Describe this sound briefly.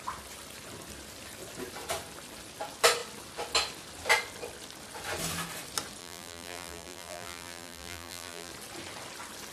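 Pork menudo stew faintly sizzling in a pan, with scattered clinks and scrapes of a spatula stirring it against the pan.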